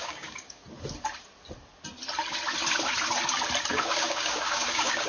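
Water sloshing and swirling as a hand swishes rice around in a stainless steel pot of water, rinsing the starch out. Soft and patchy at first, then a steady, continuous churning from about two seconds in.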